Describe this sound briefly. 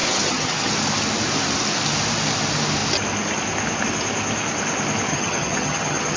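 Potato tikkis sizzling in hot frying oil: a steady, even crackling hiss.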